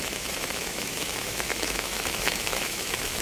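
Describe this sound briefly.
Steady rain falling: an even hiss of drops, with many small separate drop ticks.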